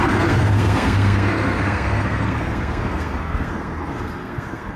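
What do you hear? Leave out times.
A car drives past on a residential street.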